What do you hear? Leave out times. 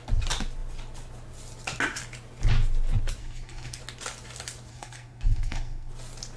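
Hands opening and handling football trading-card packs: wrapper crinkling and tearing, with irregular sharp clicks and soft thumps of cards and packs set down on a table.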